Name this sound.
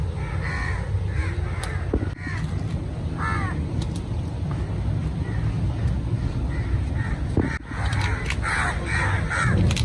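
bird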